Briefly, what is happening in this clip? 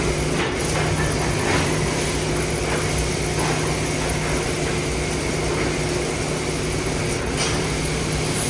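Sonny's conveyorized tunnel car wash running.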